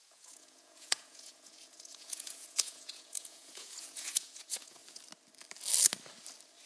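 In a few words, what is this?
handling noise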